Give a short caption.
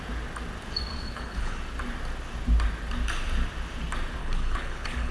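Table tennis ball clicking off bats and tabletop in a rally.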